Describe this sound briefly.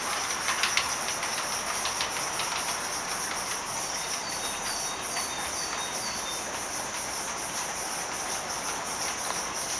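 Gauge 1 live-steam model of a BR Standard Class 4MT tank locomotive running with a light freight train: rapid soft exhaust beats and steam hiss, growing louder as it comes closer, with a few light clicks from the wheels on the track.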